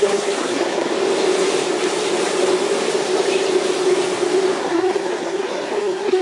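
Steady roar of a restaurant kitchen's high-flame gas wok burner, with a constant hum underneath.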